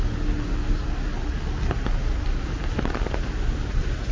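Heavy rain falling on a wet street and pavement, a steady hiss with a low rumble underneath. A few sharp taps come through about two seconds and three seconds in.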